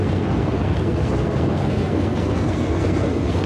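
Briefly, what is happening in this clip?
Steady low rumbling outdoor noise with wind buffeting the microphone.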